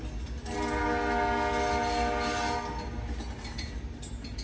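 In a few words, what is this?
train horn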